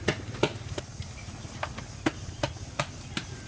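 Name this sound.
fire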